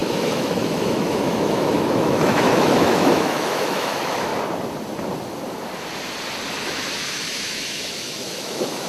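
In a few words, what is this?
ocean waves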